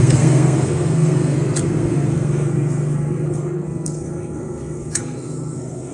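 A steady low motor-like hum that slowly fades, with a few sharp mouth clicks and smacks from sucking santol pulp off the seeds.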